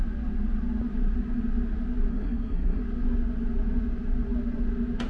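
Steady low drone of a car ferry's engines and machinery heard inside the ship, with a constant hum. A single short click near the end.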